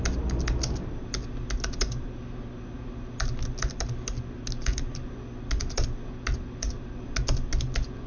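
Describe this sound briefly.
Typing on a computer keyboard: irregular runs of key clicks.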